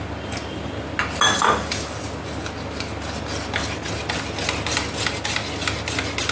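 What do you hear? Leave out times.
A metal spoon stirring thick puree in a steel pot, scraping and clinking against the sides and bottom.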